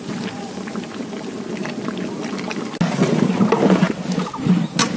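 Large pot of lamb curry boiling and bubbling. From about three seconds in it is louder, with a long metal ladle stirring the curry and knocking sharply against the pot a couple of times.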